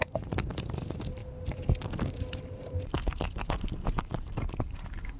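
A German Shepherd biting and crunching into a crocodile head, with many quick, irregular crunches of teeth on bone and hide.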